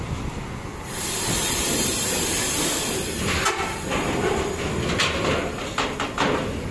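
Large coach bus passing at close range: a heavy rumble of engine and tyres. A loud hiss starts about half a second in and lasts about two seconds, and several clattering knocks come in the second half.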